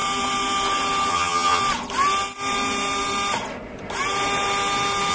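Jet-pump pressure washer motor whining steadily while its spray gun cleans a window AC's blower. The whine winds down a little over one and a half seconds in and starts up again a moment later, then stops and restarts once more about three and a half seconds in.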